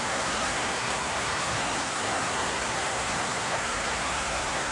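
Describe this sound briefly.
A steady, even rushing noise with no gusts or breaks.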